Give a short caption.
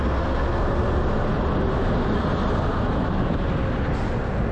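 A train running: a steady rumble and rush of noise.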